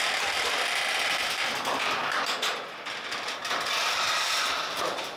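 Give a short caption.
Sectional garage door moving on its tracks: a loud, steady rattling noise that starts suddenly.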